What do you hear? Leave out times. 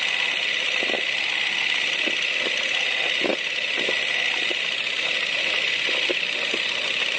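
Film projector running: a steady whir and hiss.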